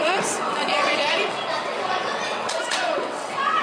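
Indistinct voices and chatter echoing in a large indoor hall, with a couple of sharp clicks or knocks just before three seconds in.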